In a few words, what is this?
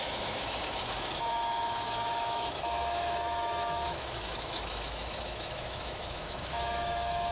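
train whistle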